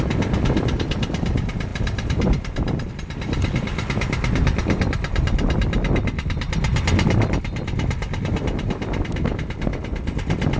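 Excavator-mounted hydraulic breaker hammering concrete in a rapid, steady train of blows, over the low running of the excavator's diesel engine.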